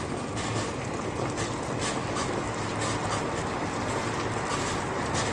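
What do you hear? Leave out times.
Cream sauce simmering in a frying pan: a steady bubbling hiss with scattered small pops.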